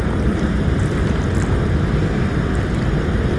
Riemst, Belgium - Boats on the Albertkanaal
Two boats are passing on the Albert canal. The first one is small and slow. The second one is big and makes big waves. It's the Duchesse from Zwijndrecht. IMO number of this boat is 244660540 and it's an oil tanker. If you be very very careful hearing this second boat, you will hear, in the cabin, the small dog who hates me !! Poor driver ;-)
20 January